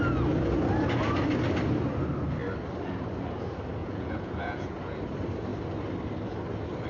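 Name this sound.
roller coaster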